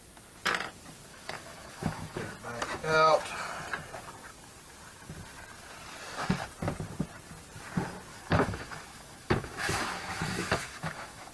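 A leather axe mask and its cord being handled and folded on a wooden workbench: scattered light knocks on the bench and rustling of the stiff leather, with a short pitched sound about three seconds in.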